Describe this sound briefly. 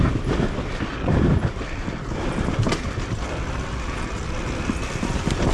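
KTM enduro dirt bike ridden along a rutted forest singletrack: the engine runs low under the constant clatter, with many knocks and rattles as the bike goes over bumps.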